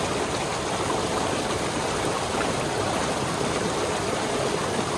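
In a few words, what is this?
stream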